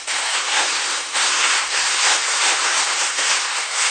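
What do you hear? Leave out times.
Plastic bag rustling and crinkling as flour-dusted chicken legs are shaken inside it to coat them.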